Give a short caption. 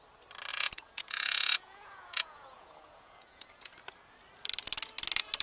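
Irregular bursts of rasping strokes from a hand tool worked over teak wood, some in quick runs of clicks, with gaps of near silence between them.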